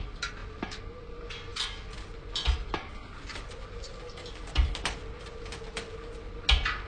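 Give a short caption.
High-heeled shoes and hands on a metal ladder's rungs.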